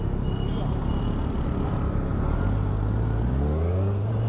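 Kawasaki Z1000SX's inline-four engine running as the motorcycle moves off through city traffic, rising in pitch about three and a half seconds in as it accelerates. Road and traffic noise around it, with a few short high beeps near the start.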